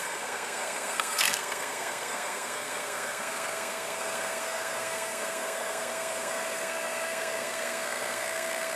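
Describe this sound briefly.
Earthquake 5-ton electric log splitter's electric motor and hydraulic pump running with a steady whine.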